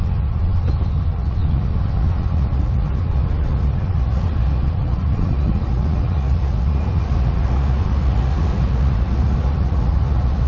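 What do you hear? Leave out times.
Wind buffeting the microphone of an action camera on a moving road bike: a steady low rumble with a hiss above it.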